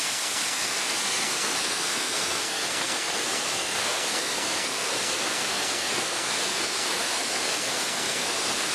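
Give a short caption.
Waterfall pouring into its plunge pool: a loud, steady hiss of falling water.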